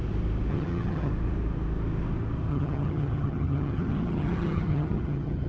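Steady low rumble and wind noise of a motor vehicle on the move. About four and a half seconds in the hiss swells briefly, and near the end a short pitched sound falls in pitch.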